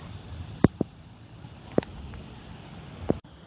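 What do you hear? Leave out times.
Cicadas buzzing in a steady, high-pitched drone.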